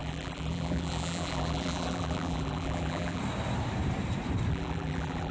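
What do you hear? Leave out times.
Street traffic: a steady low engine hum under road noise.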